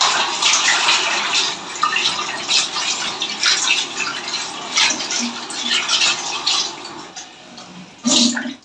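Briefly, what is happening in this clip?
Kitchen tap running into a plastic bowl of raw meat being washed by hand, with water splashing.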